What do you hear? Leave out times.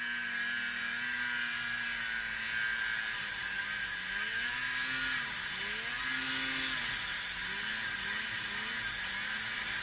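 Arctic Cat 700 two-stroke snowmobile engine idling, blipped up and down a few times.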